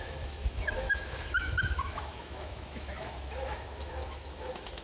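Puppy whining in short, high-pitched whimpers, about six in quick succession in the first two seconds, then stopping.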